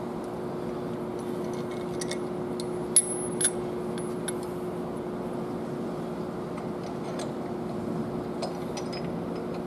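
Light metallic clicks and clinks as timing gears and bolts are handled and dry-fitted on the engine's front gear train, with two sharper clinks about three seconds in, over a steady background hum.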